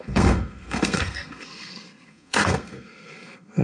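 Hard thunks of objects being handled and set down on a cluttered workbench: a loud thunk just after the start, a few lighter knocks about a second in, and another sharp thunk about two and a half seconds in.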